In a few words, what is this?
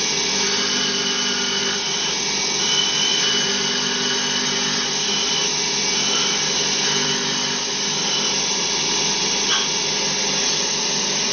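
lathe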